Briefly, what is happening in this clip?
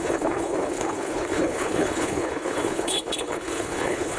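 Wind rushing over the microphone of a camera riding on a moving motorcycle, over a steady engine drone.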